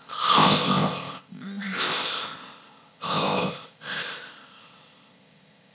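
A person snoring loudly: two harsh snores about three seconds apart, each a breath in two rough parts.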